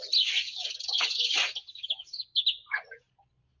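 Birds chirping busily, many short high-pitched calls overlapping for about three seconds before stopping.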